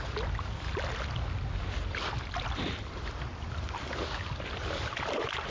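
Low rumble of wind and water at the shoreline, then a few splashes near the end as a hooked plaice is dragged out of the shallows onto seaweed.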